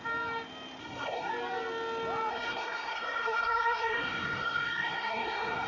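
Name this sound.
horn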